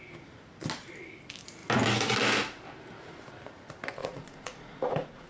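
House keys clicking against a card box while its plastic shrink-wrap is picked at and torn. A sharp click comes about half a second in, a loud crackling rip of plastic about one and a half seconds in, then a few light clicks and crinkles near the end.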